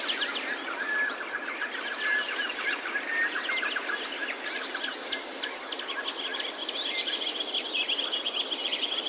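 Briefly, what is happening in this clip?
Outdoor nature ambience: a steady hiss with small birds chirping and trilling throughout.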